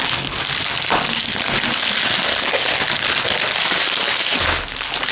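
The wrapper of a mini chocolate surprise egg crinkling steadily as it is pulled open by hand.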